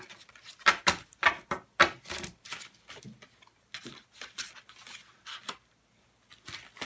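Game cards being sorted in the hand and laid down on a tabletop: a run of irregular light clicks and flicks of card against card and table.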